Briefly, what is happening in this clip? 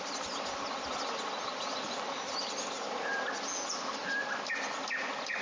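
Steady chorus of insects in grassland.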